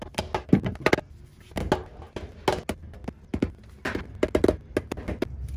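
Dead blow hammer knocking repeatedly on the Porsche Boxster 986's engine oil pan to break it free of its sealant after the bolts are out. The knocks are irregularly spaced, some coming in quick runs of two or three.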